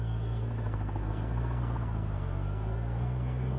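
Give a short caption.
Kawasaki Z1000SX (Ninja 1000) inline-four engine running under the rider in city traffic, its pitch dipping and picking up again as the bike slows and pulls away.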